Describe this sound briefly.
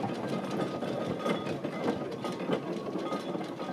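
Steam roller running as it is driven across cobbles: its steam engine beats steadily and rapidly, with mechanical clatter.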